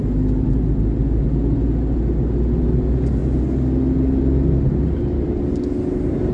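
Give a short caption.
Road vehicle under way: a steady low rumble of engine and road noise, with an engine note that drifts slightly up and down.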